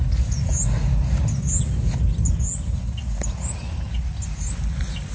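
Low wind rumble on the microphone, with a high, short chirp repeating about once a second, like a small bird calling.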